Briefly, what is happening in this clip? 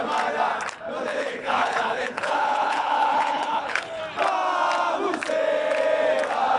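Football supporters in the stands singing a chant together, a large crowd of voices singing without pause, loud and close to the microphone.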